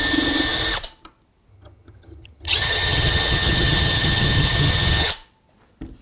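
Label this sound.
cordless drill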